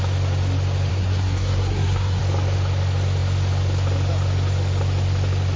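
Single-engine Cessna's piston engine and propeller running steadily: a loud, even drone heard from inside the cabin.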